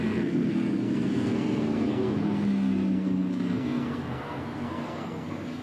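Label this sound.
race car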